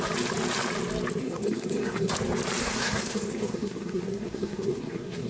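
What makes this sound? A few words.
water splashing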